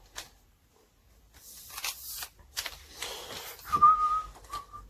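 Handling of the detector's plastic stem parts: small clicks and rustling, then a sharp knock about four seconds in. The knock is followed by a short steady high tone, then a shorter one.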